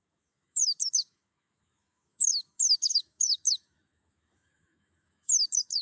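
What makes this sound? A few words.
white-eye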